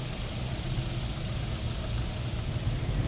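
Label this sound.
car engine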